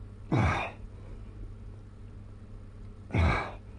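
A man's heavy, breathy exhalation with a falling groan, twice, about three seconds apart: strained breaths as he does push-ups.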